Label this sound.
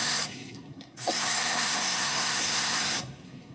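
tap water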